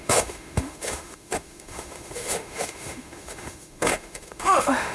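A spade chopping into snow-covered forest soil: several sharp strikes at uneven intervals, the loudest about four seconds in, followed by a brief falling tone near the end.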